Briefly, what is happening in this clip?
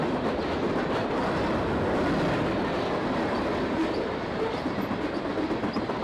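Mixed freight train of tank cars and boxcars passing close at about 49 mph: steel wheels on the rails make a loud, steady rumble and clickety-clack over the rail joints.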